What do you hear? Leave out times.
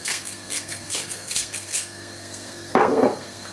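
Pepper mill being twisted over a pot of simmering soup.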